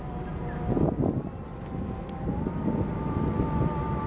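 Wind buffeting the microphone over a low rumble, with a faint steady whine that steps slightly up in pitch about halfway through.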